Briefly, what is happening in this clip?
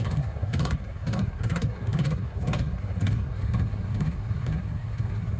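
Diesel tractor engines running.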